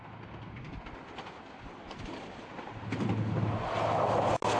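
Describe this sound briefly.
InterCity 125 high-speed train passing at speed.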